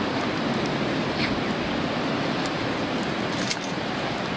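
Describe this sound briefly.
Steady rushing outdoor noise.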